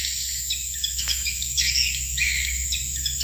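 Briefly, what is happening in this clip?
Swiftlets twittering in a dense, continuous run of chirps over a steady high-pitched drone.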